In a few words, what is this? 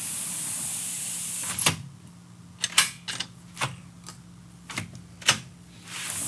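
sliding door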